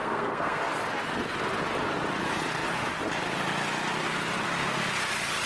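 Urban road traffic: a vehicle passes close, its engine hum and tyre noise swelling to a peak about four and a half seconds in, over steady background traffic.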